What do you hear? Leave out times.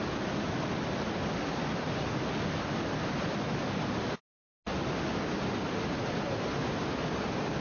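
Trümmelbach Falls, a glacier-fed waterfall inside a mountain cave, pouring through a narrow rock chasm as a loud, steady rush of water.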